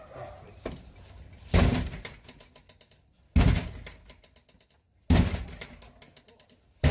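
A house's front door being struck hard four times, evenly spaced about every second and three-quarters, each blow a heavy thud that dies away: police forcing entry.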